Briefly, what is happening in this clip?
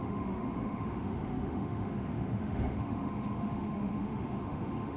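Automated side-loader garbage truck idling, its engine and hydraulics giving a steady whine while the arm grabs a curbside cart and lifts it to dump.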